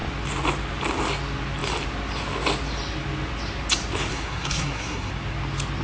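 Close-up eating sounds: rice noodles slurped and chewed in short separate bursts, over a steady low hum.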